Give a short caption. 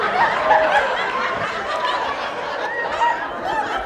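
Audience laughing, many voices overlapping, slowly dying down.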